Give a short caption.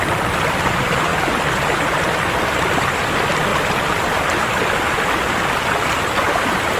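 Water flowing steadily along a narrow stone-lined irrigation channel, a continuous rushing sound.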